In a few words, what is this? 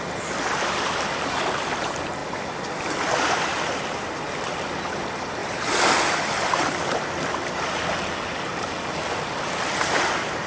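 river waves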